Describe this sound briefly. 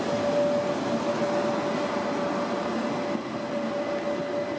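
Sr1 electric locomotive hauling a passenger train past a station platform.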